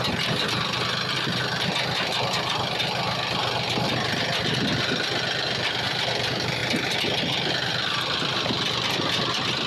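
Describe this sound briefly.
Diesel tractor engine running with an empty steel trolley hitched behind, the trolley clattering and rattling loudly over the engine.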